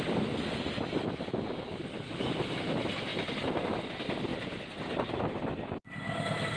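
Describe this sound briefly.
Indonesian passenger trains running past close to the track.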